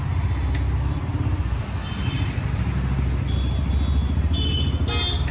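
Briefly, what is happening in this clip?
Steady low engine rumble of passing road traffic.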